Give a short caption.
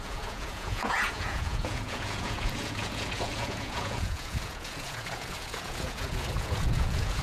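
Chef's knife slicing potatoes and tomatoes on a wooden cutting board.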